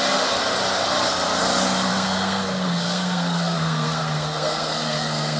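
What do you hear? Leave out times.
Jeep's engine revving up and down as it spins donuts on a sandy beach.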